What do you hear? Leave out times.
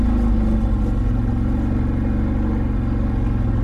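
Can-Am Outlander 570 ATV's V-twin engine running steadily at trail-riding speed.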